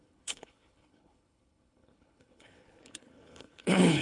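A man breathing in audibly, then letting out a loud sigh near the end whose voice falls in pitch, with a single click about half a second in.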